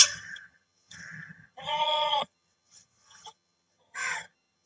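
Goats bleating, three calls: a loud, wavering bleat at the start, a steadier one about one and a half seconds in, and a shorter, fainter one a little past halfway.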